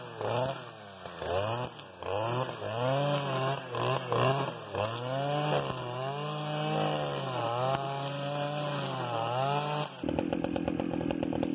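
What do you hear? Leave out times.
Stihl FS 490 C-EM brushcutter's two-stroke engine, its revs rising and falling over and over as the 3.0 mm trimmer line cuts tall grass.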